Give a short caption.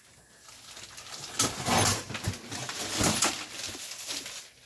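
Scattered knocks and clunks of hard objects being shifted and set down while rummaging through stored parts, with quieter rustling between them.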